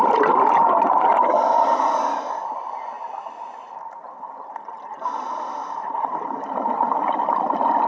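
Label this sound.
scuba regulator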